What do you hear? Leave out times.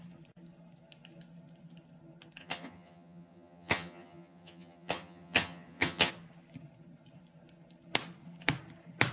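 Wood fire in a fireplace crackling.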